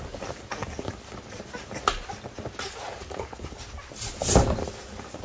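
Litter of three-week-old Drever puppies nursing from their mother, with irregular small clicks and rustles as they shuffle and push against each other on the blanket. A louder thump comes about four and a half seconds in.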